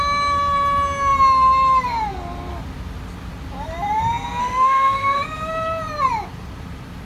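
A cat yowling: three long drawn-out calls, each rising, held level for a second or two and then falling away. The last call runs on past the end.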